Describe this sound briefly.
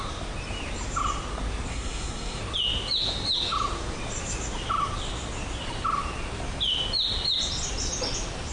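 Several birds calling at once.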